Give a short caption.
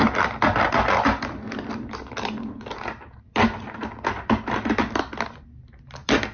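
Close handling sounds.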